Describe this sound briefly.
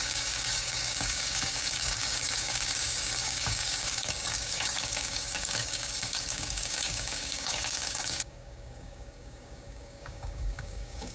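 Meat sizzling as it fries in a nonstick pan, with sharp clicks and scrapes of tongs and kitchen scissors cutting it into small pieces.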